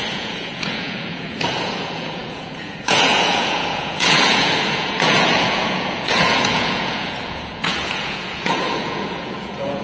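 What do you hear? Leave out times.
A fast badminton doubles rally.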